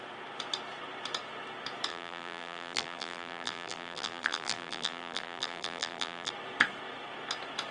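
Light, irregular clicking of a computer mouse, a few clicks a second, over faint steady room hiss.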